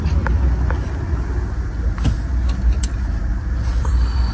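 A car's engine running with a steady low rumble, with a few light clicks over it.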